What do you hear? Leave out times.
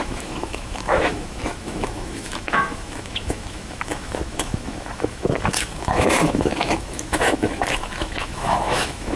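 A person biting and chewing a flaky, layered pastry bread, with irregular crunches and crackles from the crisp crust and chewing sounds between bites.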